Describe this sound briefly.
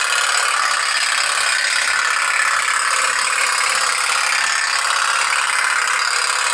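Pop-pop (putt-putt) steam boat running in a sink of water: its candle-heated boiler flashes water to steam and draws cold water back over and over, giving a fast, steady rattling putt-putt.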